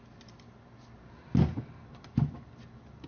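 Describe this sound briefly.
A camo-taped rifle scope being handled and set down on a work-table cutting mat: a handful of dull knocks, three of them clear.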